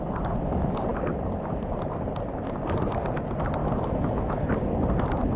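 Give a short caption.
Heavy thunderstorm rain pouring steadily, with many short sharp ticks of drops striking close by.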